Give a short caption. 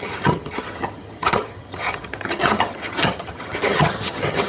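Worn Plastidip rubber coating being picked and peeled by hand off a plastic dirt-bike fender.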